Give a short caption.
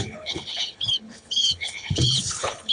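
Young Silkie Serama chickens peeping: many short, high, arching peeps repeated in little clusters all through, over soft scratching and rustling in straw bedding.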